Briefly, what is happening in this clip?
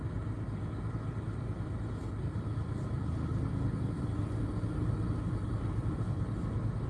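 Steady low rumble of a car's running engine heard from inside the cabin.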